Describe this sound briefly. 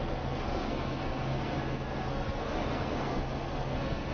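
Large multi-cylinder diesel generator set of 608 kVA running steadily, a loud dense machine din with a pulsing low rumble.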